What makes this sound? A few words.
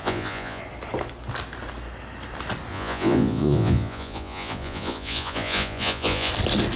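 plastic wrap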